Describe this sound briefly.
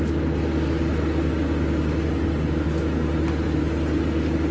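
Steady, loud drone of running airport ramp machinery: a constant hum with a few low pitched tones that holds unchanged throughout.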